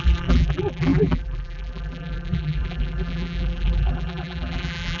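An off-road vehicle's engine running at low revs, a steady low rumble. Short shouted voices come in the first second or so, and there is a single knock about two and a half seconds in.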